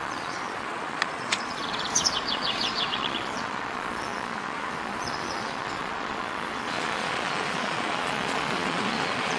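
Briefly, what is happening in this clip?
Outdoor ambience.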